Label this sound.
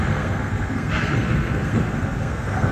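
ice rink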